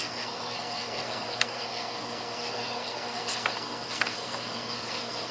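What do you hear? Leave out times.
Steady night chorus of crickets chirring, with a few light clicks.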